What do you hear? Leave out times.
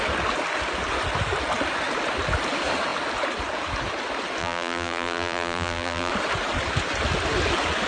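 Muddy rainwater flowing fast in a shallow sheet over stony ground, a steady rush of water.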